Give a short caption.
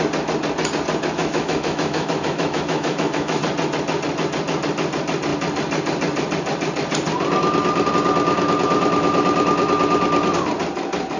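Computerized embroidery machine stitching a design, its needle beating in a fast, even rhythm.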